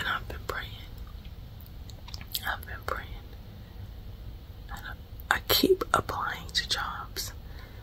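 A woman whispering faintly in a few short, breathy phrases, with near silence between them.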